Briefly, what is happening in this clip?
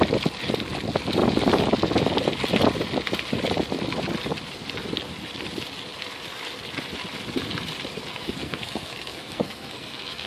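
Bicycle tyres rolling over a trail thickly covered in dry fallen leaves: a continuous crackling rustle studded with many small clicks and knocks.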